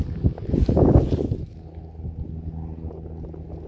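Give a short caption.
Wind buffeting the microphone while loose soil is dug and scraped away by a gloved hand to uncover a coin, with scuffs and knocks.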